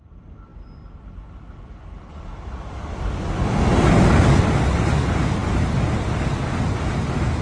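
A Tokaido Shinkansen bullet train passing through the station at high speed without stopping. A rush of air and wheel noise swells as it approaches, is loudest about three and a half to four and a half seconds in as the nose goes by, then stays steady and loud as the long train streams past. Just before the swell there is a brief dropout where the sound cuts out.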